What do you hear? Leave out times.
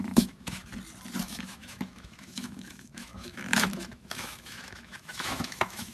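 Plastic-and-cardboard blister packaging of Pokémon card 3-packs being torn open and crinkled by hand: irregular crackling and tearing.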